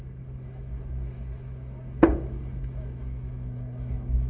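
Steady rush of wind and water along the hull of a racing yacht sailing heeled over through spray, under a low steady hum. One sharp knock stands out about two seconds in.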